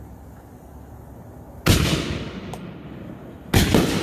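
Aerial firework shells bursting: a single sharp bang about one and a half seconds in, then two bangs in quick succession about three and a half seconds in, each trailing off in a long echo.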